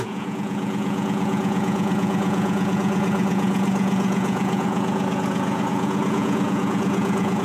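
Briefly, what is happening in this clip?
Two-stroke Detroit Diesel truck engine running steadily at idle.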